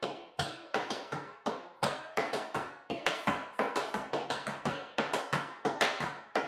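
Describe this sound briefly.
Tap shoes striking a wooden tap board in fast, rhythmic runs of riffs, spank-crosses and heel-heel-toe-toe rhythm turns.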